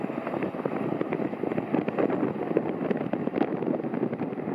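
Boeing 929-100 Jetfoil running foilborne past, driven by gas-turbine water jets: a steady rushing, crackling noise of the jets and their spray plume, with no engine whine standing out.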